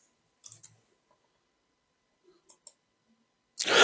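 Two pairs of faint, short computer mouse clicks, about two seconds apart, against near silence.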